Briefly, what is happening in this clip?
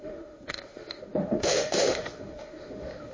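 Paintball pistol firing four sharp pops.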